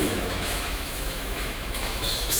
Fongshan, Kaohsiung - Artists and workers
鳳山區 (Fongshan), 高雄市 (Kaohsiung City), 中華民國, 18 May, 15:26